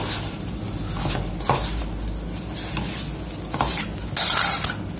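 Hands mixing and kneading flour dough in a stainless steel bowl: soft rubbing and squishing of the dough. A little after four seconds in comes a quick run of louder clinks and knocks against the steel bowl.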